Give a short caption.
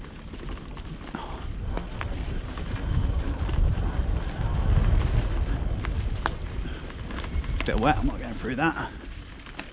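Wind buffeting the microphone over the rumble of an electric bike riding fast on a rough woodland trail, with scattered knocks from bumps and debris thrown up by the tyres.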